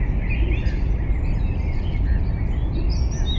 05:00 Brno, Lužánky - early spring morning, park ambience
(remote microphone: AOM5024HDR | RasPi2 /w IQAudio Codec+)